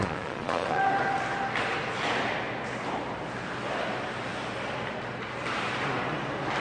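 Ice hockey game in an indoor rink: a steady wash of play and spectator noise, with a sharp knock about a quarter second in and a brief held shout about a second in.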